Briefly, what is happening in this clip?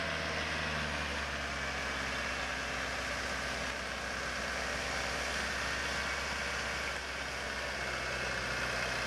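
McCormick tractor's engine running steadily, driving a tractor-mounted snowblower that is throwing snow.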